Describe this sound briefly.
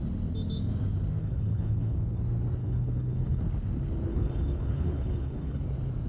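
Honda X-Blade's single-cylinder engine running under way, its pitch rising and falling several times as the throttle is opened and eased off, over a steady rush of wind and road noise.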